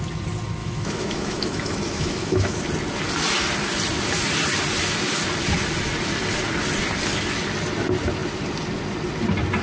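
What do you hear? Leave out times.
Green bell pepper pieces sizzling as they fry in butter in a frying pan.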